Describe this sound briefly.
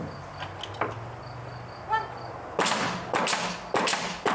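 Hammer driving nails into rough-sawn lumber siding.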